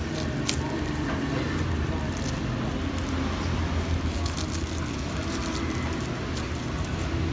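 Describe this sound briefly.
Clear plastic shrink wrap crinkling and crackling in short bursts as it is peeled off and handled on a small cardboard box, over a steady low rumble.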